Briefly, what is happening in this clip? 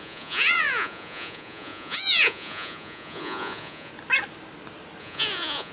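Newborn kittens mewing.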